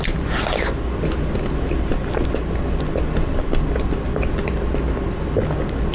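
Close-miked eating of soft cream cake: chewing and wet mouth sounds heard as many short clicks, a denser cluster about half a second in, over a low steady hum.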